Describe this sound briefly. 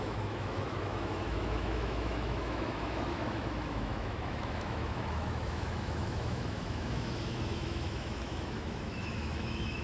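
Road traffic on a city street.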